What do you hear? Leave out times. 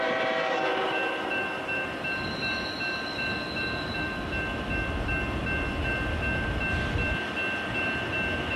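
Diesel freight locomotive horn sounding several long blasts for a grade crossing as the train approaches. Between the blasts a low engine and rail rumble grows louder, and a steady high crossing-signal bell rings.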